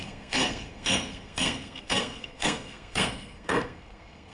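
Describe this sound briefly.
A hand hammer striking a ribbed steel bar held against a brick wall, chiselling into the brickwork.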